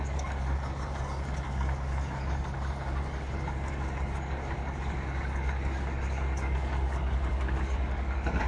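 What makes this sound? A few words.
bulldozer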